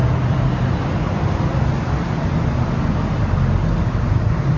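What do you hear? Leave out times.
Steady city street traffic noise, a low rumble of passing cars with no distinct events.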